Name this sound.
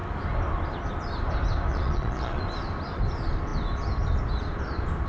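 birds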